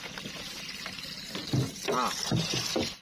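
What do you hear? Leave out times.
Short gurgling splashes of water against a small wooden boat, with a few dull knocks on the hull, coming in two clusters after a quiet start.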